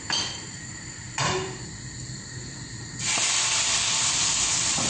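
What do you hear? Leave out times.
Potato pancakes frying in oil in a frying pan: a few sharp taps of a utensil on the pan.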